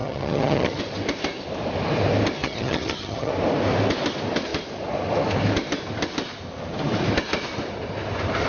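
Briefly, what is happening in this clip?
Passenger train passing close by behind a GM class 65 diesel-electric locomotive.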